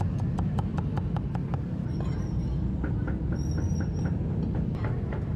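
A steel cleaver chops roast pork on a thick wooden chopping block in rapid, even strokes, about five a second. After a pause with a thin high squeal, there are a few more chops near the end, over a steady low rumble of street traffic.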